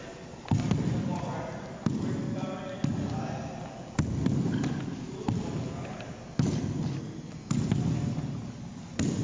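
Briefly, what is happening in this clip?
Softballs thrown as short hops, bouncing on a hardwood gym floor and smacking into leather gloves.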